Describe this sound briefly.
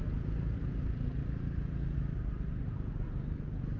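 Steady city street traffic, a continuous mix of motorbike and car engines running.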